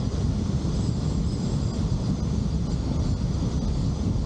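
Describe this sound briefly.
Steady low road rumble of a vehicle travelling along a road, with a faint high whine above it.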